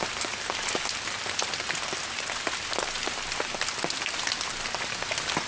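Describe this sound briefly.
Raindrops pattering on leaves and a tarp at the tail end of a heavy rain: a steady hiss with irregular sharp drip ticks.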